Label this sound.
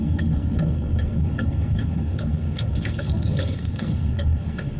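turn signal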